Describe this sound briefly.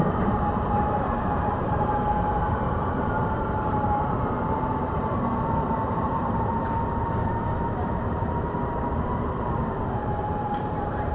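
Light-rail train heard from inside the carriage: a steady rumble of wheels on track under a motor whine that slowly falls in pitch as the train slows into a station.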